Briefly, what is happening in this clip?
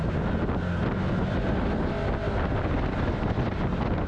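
Can-Am Maverick side-by-side engine running under way, its pitch rising and falling with the throttle, over steady wind noise on the microphone.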